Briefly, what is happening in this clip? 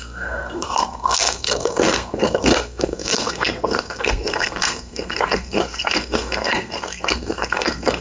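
Close-miked chewing with many sharp, rapid crunches and wet mouth sounds.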